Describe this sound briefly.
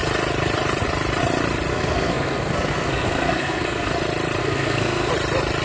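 Minibike's small engine running while being ridden.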